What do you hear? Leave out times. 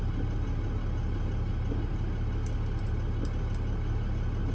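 Truck engine idling steadily with a low rumble, while a few faint clicks come from the work on the turn signal switch wiring.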